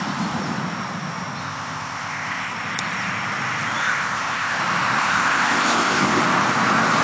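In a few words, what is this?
golf shot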